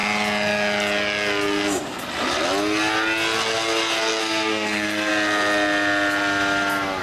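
Engine and propeller of a large radio-controlled Extra 330SC aerobatic model plane running hard. About two seconds in it is throttled back sharply, then opened up again. It holds a steady high note and eases off a little near the end.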